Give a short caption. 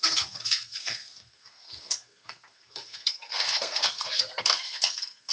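Painting supplies being handled: brushes, tubes and tools clinking and rustling in irregular bursts.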